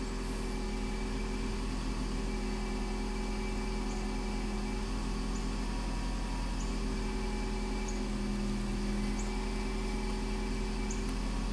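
2002 Toyota Highlander's 2.4-litre four-cylinder engine idling steadily at a fast idle of about 1,250 rpm, running smoothly with no misfire now that its faulty ignition coil has been replaced.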